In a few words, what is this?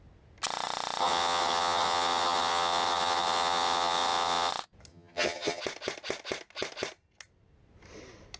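airsoft gun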